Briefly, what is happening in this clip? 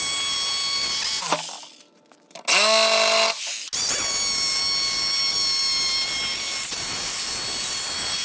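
Corded jigsaw cutting a curve in plywood sheet: a steady loud buzz with a whine, stopping briefly a few times and starting up again.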